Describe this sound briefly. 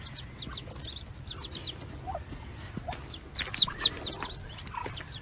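Ducklings peeping.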